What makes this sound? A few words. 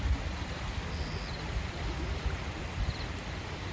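stream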